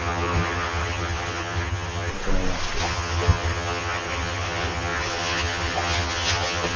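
Steady rushing of a small river, with leaves and fern fronds rustling and scattered footsteps as someone pushes through thick undergrowth toward the bank.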